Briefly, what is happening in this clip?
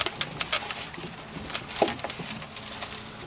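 Gill net being paid out over the side of a slowly moving boat: patter, splashing and dripping as the wet mesh runs into the water, with irregular clicks and knocks of the net and its lines against the hull, over a faint steady low hum.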